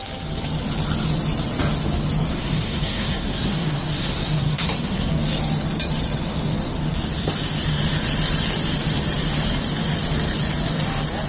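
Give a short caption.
Whole masala-coated fish shallow-frying in hot oil in a pan: a steady sizzle.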